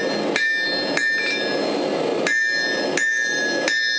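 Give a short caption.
Hand hammer striking hot steel on an anvil, forging out a graver blank.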